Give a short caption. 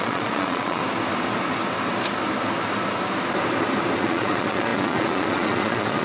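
A fan running steadily with an even whirring hiss.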